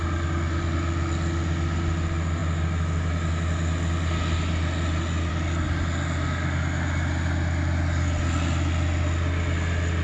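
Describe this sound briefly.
John Deere 1025R compact tractor's three-cylinder diesel engine running steadily at working speed, driving a Nova Tractor BCRL135 offset flail mower through tall grass.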